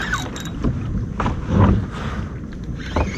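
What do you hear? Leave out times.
A fishing kayak on open water: water sloshing against the hull and wind on the microphone, with a few sharp knocks from gear being handled as the angler works the rod.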